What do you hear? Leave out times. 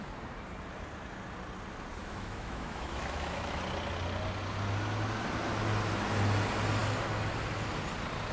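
Street traffic.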